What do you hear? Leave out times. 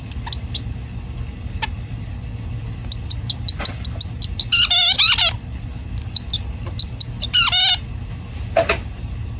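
Male zebra finch calling.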